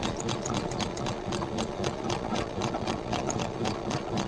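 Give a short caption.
Home sewing machine starting up and stitching steadily with a rapid, even needle rhythm, sewing thread through needlepoint canvas.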